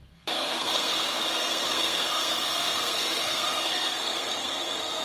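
Festool Kapex sliding miter saw running, a steady high motor and blade whine that starts abruptly about half a second in.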